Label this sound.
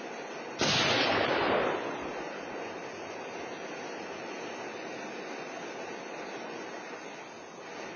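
rifle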